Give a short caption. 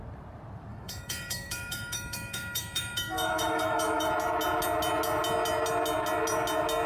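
Canadian Pacific Holiday Train locomotive sounding its horn in the grade-crossing pattern of long, long, short, long, a chord of several tones with the last blast the loudest. Under it a grade-crossing bell rings rapidly and steadily, signalling the train's approach to the road crossing.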